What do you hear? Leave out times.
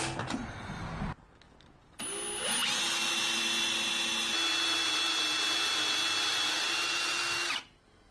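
A few sharp clicks of a center punch marking a steel plate.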